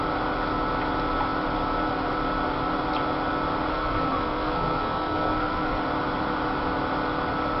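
Steady room tone: an even hiss with a low electrical hum and a few faint steady tones, and one faint click about three seconds in.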